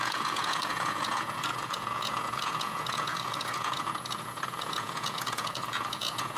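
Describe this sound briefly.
Several HEXBUG Nano Nitro micro-robots buzzing and rattling as their vibration motors shake them along plastic habitat tracks, a steady, dense clatter of tiny ticks.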